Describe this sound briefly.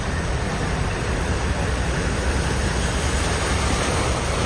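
Steady rushing noise of rain and floodwater running through flooded streets.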